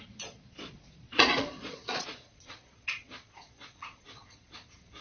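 Eating sounds at a shared meal: chopsticks and a spoon clicking against ceramic bowls and a metal tray in a run of short, irregular clicks, with one louder slurp of soup lasting about half a second about a second in.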